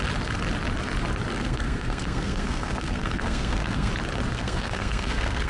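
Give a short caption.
Light rain falling, with many small scattered drop ticks over a steady hiss and a low rumble underneath.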